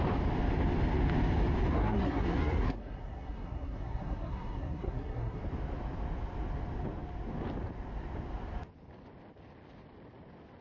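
Wind buffeting the microphone on a car ferry's open deck over the steady low rumble of the ship underway. It drops suddenly to a quieter rumble with a faint hum about two and a half seconds in, and drops again to a soft sea-and-engine hush well before the end.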